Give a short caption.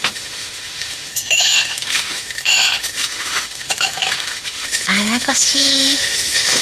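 Chicken pan-frying in oil in a lidded pan, a steady sizzle.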